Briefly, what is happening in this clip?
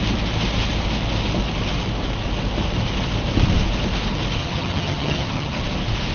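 Heavy rain falling on a moving car's windshield and body, heard from inside the cabin, with the hiss of tyres on the flooded highway.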